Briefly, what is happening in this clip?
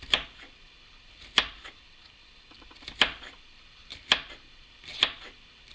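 A kitchen knife thinly slicing bitter gourd on a bamboo cutting board.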